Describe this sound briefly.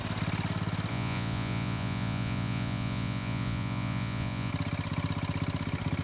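Gravely Pro Master 50's Kohler K341 16 hp single-cylinder engine starting after a short burst of cranking and chugging at a slow, loping idle.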